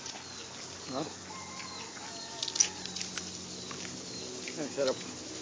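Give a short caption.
Eating sounds from people eating by hand: scattered soft clicks and smacks of chewing and pulling meat apart.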